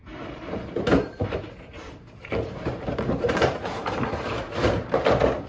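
Cardboard collector's box and plastic packaging being handled: an inner box slid out of its sleeve and a clear plastic tray pulled free, with irregular scraping, rustling and light knocks, the sharpest about a second in.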